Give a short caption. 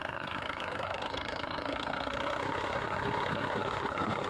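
Farmtrac 45 tractor's diesel engine running steadily as it pulls a spring-tine cultivator through the soil.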